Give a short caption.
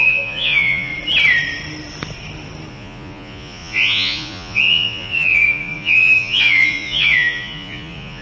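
Scrub bulbul calling: three bouts of quick, downward-slurred whistled notes, over a steady high insect drone.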